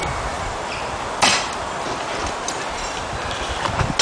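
A single sharp knock about one and a half seconds in, over a faint steady outdoor hiss.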